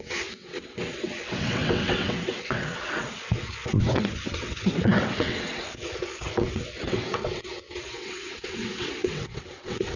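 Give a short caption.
A handheld eraser rubbing across a whiteboard in repeated wiping strokes, clearing off marker writing.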